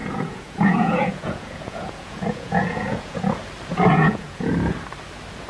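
Domestic pigs grunting and squealing in a series of short, separate calls about a second apart.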